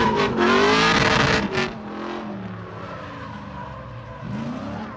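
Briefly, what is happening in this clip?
Drift car sliding through corners, its engine revs climbing and dropping over and over as the throttle is worked, with tyres screeching.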